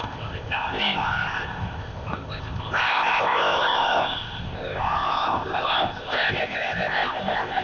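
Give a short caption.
Voices calling out across a football pitch during play, unclear and at a distance.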